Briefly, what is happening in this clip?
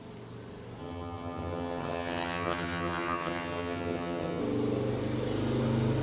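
A motor vehicle's engine going by.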